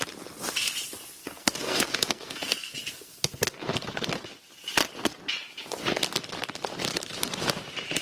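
Heavy plastic-wrapped sacks of horse bedding litter being handled and stacked: the plastic crinkles and crackles irregularly, with occasional knocks.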